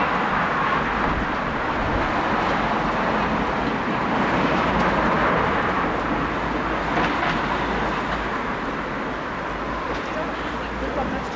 Dublin Rd, Belfast, UK - Dublin Road
Recording in front of two bars which are now closed (Filthy’s and The Points), a little number of pedestrians and vehicles passing, the sound of a skateboarder, little bit of wind. This is five days after the new Lockdown 2 in Belfast started.
Northern Ireland, United Kingdom